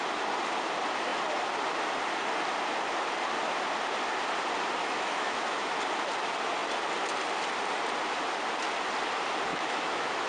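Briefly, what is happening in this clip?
Steady rush of breaking surf and sea water washing among the rocks, an even hiss at a constant level.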